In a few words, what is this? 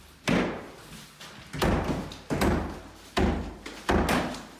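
drywall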